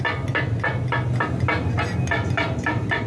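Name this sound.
metal spatulas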